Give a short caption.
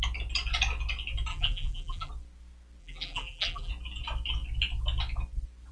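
Typing on a computer keyboard: quick runs of key clicks, in three bursts with short pauses between them.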